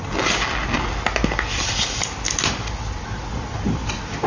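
Trading card being slid into a thin clear plastic penny sleeve: faint scraping and crinkling of the soft plastic, with a few sharp ticks between about one and three seconds in.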